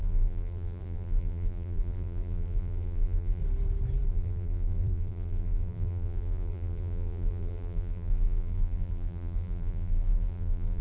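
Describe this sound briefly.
Car cabin noise while driving at speed on a smooth expressway: a steady low rumble of tyres on the road and the engine.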